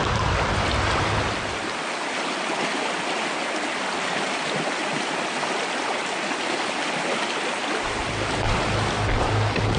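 Shallow rocky stream water running and rippling over stones, a steady rushing that holds level throughout, with a few small clicks or splashes near the end.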